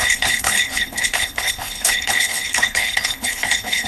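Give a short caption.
Whole nuts (almonds, cashews, pistachios and walnuts) being stirred in a dry metal frying pan with a wooden spatula while they roast. They make a rapid clatter of nuts knocking and scraping against the pan, which rings with a steady tone.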